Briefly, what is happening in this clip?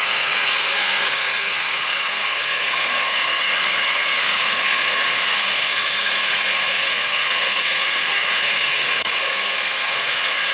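Turbofan engines of an Airbus A320-family airliner running at idle as it taxis past close by.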